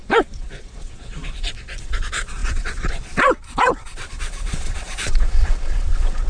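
A dog panting as it trots along a grassy track, with three short pitched calls: one near the start and two close together about halfway through. A low rumble comes in near the end.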